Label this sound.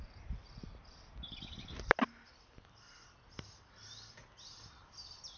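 bird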